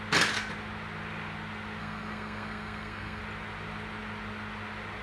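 A single sharp metallic knock from a hammer about half a second in, with a brief ringing tail, over a steady low hum.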